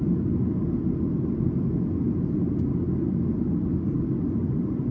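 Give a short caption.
Steady cabin noise aboard a Boeing 737: an even, constant low rumble of the engines and rushing air, with no change in level.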